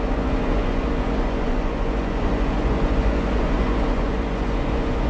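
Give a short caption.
Jeep Wrangler driving on an off-road trail, its engine humming at a steady pitch over a low rumble of drivetrain and tyres.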